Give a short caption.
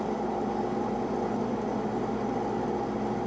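Steady hum and whir of boiler-room machinery around a LYNX boiler: several even tones over a constant rush of noise.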